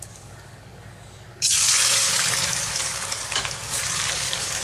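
A large handful of thin-cut raw potato shreds dropped into hot oil in a kadai: a sudden loud sizzle breaks out about one and a half seconds in, then slowly eases as the oil keeps bubbling around the potatoes.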